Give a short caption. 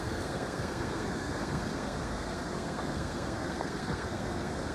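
Steady rushing of a clear mountain river's flowing water.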